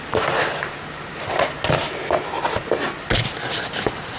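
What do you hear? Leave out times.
Hands handling and turning over a DVD box-set case: irregular taps, clicks and scuffs of fingers and the case.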